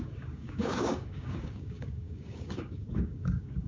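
Utility knife slicing through bonded-foam (rebond) carpet pad along the tack strip: a short cutting stroke at the start and another about a second in, then quieter with a few soft knocks.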